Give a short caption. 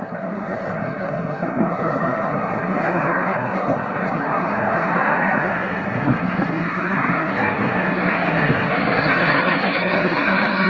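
Boeing 747 freighter's jet engines on landing approach.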